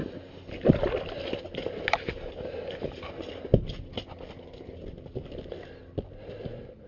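A trout just pulled up through an ice-fishing hole flopping and thrashing on the ice and against the angler's hands: irregular thumps and slaps with scraping and crackling between them. The loudest knocks come about a second in and again near four seconds in.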